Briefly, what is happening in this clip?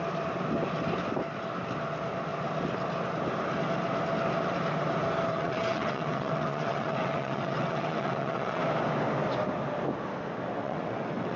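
EMD SW1500/MP15 switcher locomotives' diesel engines running as a loaded hopper train rolls slowly over a steel bridge, with steady rail and wheel noise.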